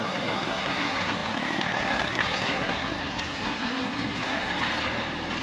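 Combo van running as it drives off towing a mobile sheep race trailer: steady engine and road noise.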